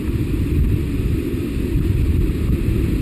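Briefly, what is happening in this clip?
Wind rushing and buffeting over the microphone of a camera held out in flight under a tandem paraglider: a deep, uneven rumble that swells and eases with the airflow.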